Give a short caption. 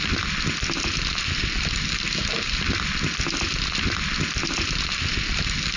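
Steady sizzling hiss of cooking over an open campfire.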